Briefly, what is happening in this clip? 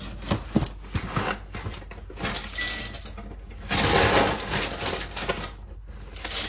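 Honey Cheerios being poured from their box into a bowl of milk.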